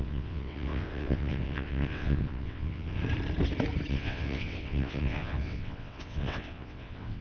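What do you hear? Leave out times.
Mountain bike riding on a dirt forest singletrack: knobby tyres rolling over the trail with scattered small rattles and clicks from the bike, and wind buffeting the microphone.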